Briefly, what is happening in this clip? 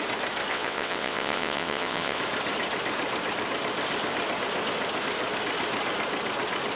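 Belt-driven threshing machine running steadily as rice bundles are fed into its threshing cylinder, making one continuous, even mechanical din.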